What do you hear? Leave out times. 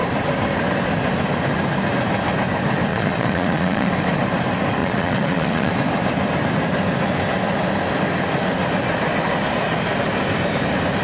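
Freight train of open-top hopper cars rolling past: steady noise of steel wheels on rail, even and unbroken throughout.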